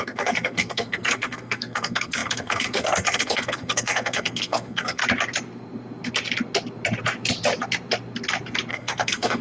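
Typing on a computer keyboard: a quick, irregular run of key clicks, with a short pause about five and a half seconds in.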